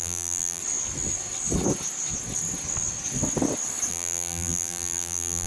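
Steady high-pitched chirring of night insects, with a couple of low muffled thumps about two and three and a half seconds in.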